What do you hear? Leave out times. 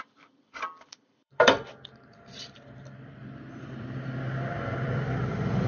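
Light clicks and knocks of wood blocks being handled on a band saw's metal table.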